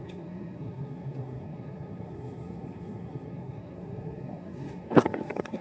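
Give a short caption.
Steady mechanical hum with a faint held tone, the background of an indoor shooting range.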